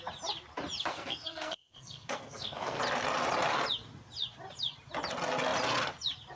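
Chickens peeping and clucking with many short, high, falling chirps. Two longer breathy hisses come near the middle.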